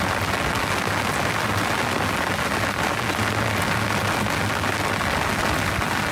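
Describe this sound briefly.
Light drizzle falling: a steady faint hiss with a few scattered small ticks.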